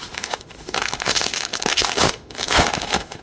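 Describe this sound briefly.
A 2023 Topps Allen & Ginter trading-card pack being torn open.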